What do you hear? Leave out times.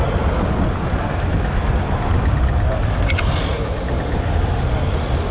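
Wind rushing over a bike-mounted camera's microphone while cycling, with city road traffic running alongside.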